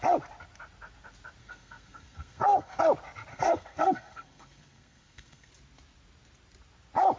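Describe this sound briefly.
Hunting dog barking treed: loud, evenly spaced barks in bunches of two to five, with short pauses between the bunches, the steady bark of a dog holding game up a tree.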